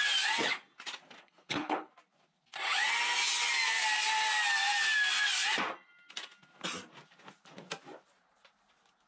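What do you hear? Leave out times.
Handheld circular saw cutting through 2x6 lumber.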